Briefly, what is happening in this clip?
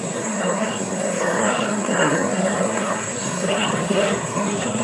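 Steady outdoor background rumble with a constant high-pitched whine above it; no distinct event stands out.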